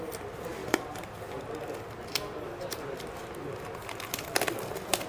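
Plastic shrink wrap on a cardboard box being picked at and peeled off by hand: a few sharp crackling clicks, one about a second in, another midway and a small cluster near the end, over steady room noise.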